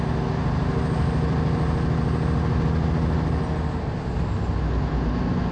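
Semi truck's diesel engine running steadily, a low hum heard from inside the cab.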